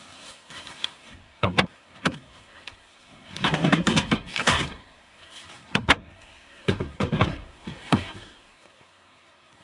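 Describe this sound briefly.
Irregular knocks, thumps and rustling, like things being moved about and a door being worked.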